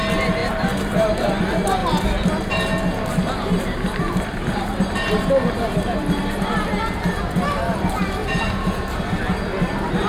Mumbai, Dadar Central, Taxis station
India, Mumbai, Railway station, binaural